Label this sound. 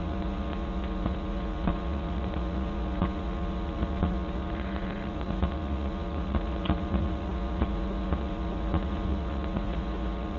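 keyboard typing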